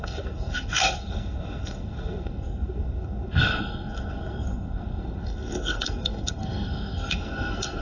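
Metal parts of an AP80 AK-style rifle being handled and worked: a sharp metallic clack about half a second in, then quieter clicks and scrapes, with a run of small clicks in the second half. The rifle's bolt sticks, which the owner thinks may be down to springs a bit strong for it.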